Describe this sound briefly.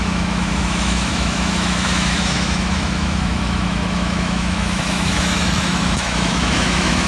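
Road traffic: a steady engine drone.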